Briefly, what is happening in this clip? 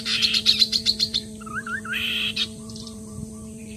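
Rufous-capped babblers calling: scattered short sharp chirps and several rising trilled notes.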